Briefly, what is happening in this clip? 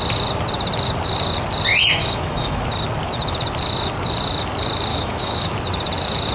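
A cricket-like insect trilling steadily at a high pitch in a pulsing run, with four short, sharp bird calls over it.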